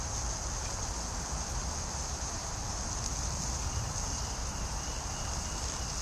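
Steady woodland ambience: a constant low rumble of distant motorway traffic under a steady high-pitched hiss.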